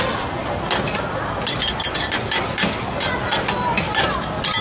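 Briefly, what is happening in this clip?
Metal spatulas clacking and scraping on a steel flat-top griddle as shrimp, onions and greens are scooped and tossed.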